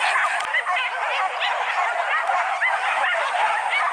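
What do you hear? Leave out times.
A pack of hunting dogs yelping and barking together, many high voices overlapping without a break.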